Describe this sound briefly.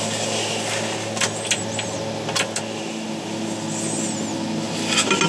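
Steady low electrical hum.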